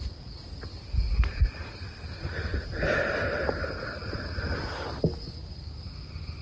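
Night insects trilling steadily on one high note. Two low thumps from handling or footsteps come about one and a half seconds in, and a breathy rustle runs through the middle.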